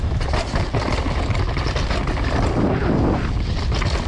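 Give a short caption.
Mountain bike riding down a dirt trail: heavy wind noise on the microphone over the rumble of tyres on dirt, with frequent rattles and knocks as the bike goes over bumps.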